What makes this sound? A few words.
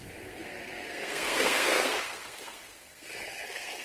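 waves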